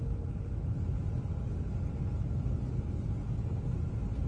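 Combine harvester running steadily, heard from inside its cab: a constant low rumble of engine and machinery with a faint steady hum.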